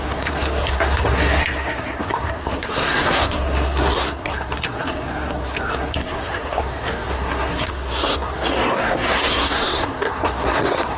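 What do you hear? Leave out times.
Several people slurping noodles and chewing noisily while eating spicy cold noodles with raw fish (hoe-guksu), in loud irregular bursts of slurping with smacking and chewing between them.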